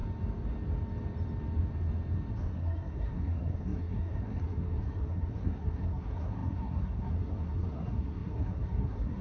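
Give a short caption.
Airbus A380 cabin noise heard from a window seat behind the wing: a steady low rumble from the Rolls-Royce Trent 900 turbofans and the aircraft rolling on the runway, with a faint steady engine whine.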